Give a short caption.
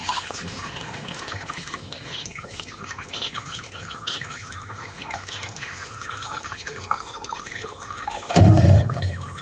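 Miniature toilet flushing: water rushes into the bowl.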